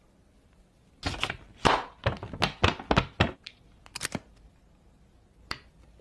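Hinge of an Oppo Find N3 Flip foldable phone clicking as the phone is flipped open and shut by hand, a quick run of about ten sharp clicks. A single click follows near the end as the USB-C charging cable plugs in, and a rising sweep starts right at the end.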